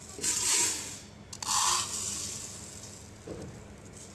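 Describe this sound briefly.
Dry raw rice grains poured from a steel tumbler into a plastic measuring cup and tipped into a stainless steel pot.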